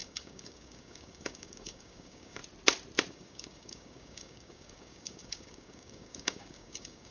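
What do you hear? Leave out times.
Campfire burning: wood crackling with frequent small snaps over a low steady hiss, and a handful of louder pops scattered through.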